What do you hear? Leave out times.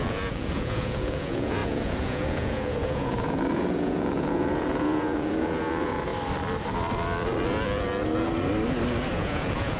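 Yamaha YZ465 two-stroke motocross engine revving up and down as the rider races the track, heard from a helmet camera, with other vintage dirt bikes running close by.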